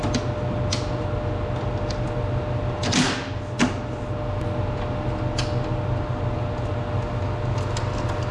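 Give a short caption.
Steady low machine hum in a workshop.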